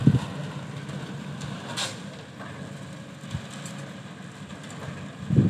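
Diesel engine of a Hyundai crawler excavator running steadily, with one sharp knock about one and a half seconds in. Wind buffets the microphone near the start and again near the end.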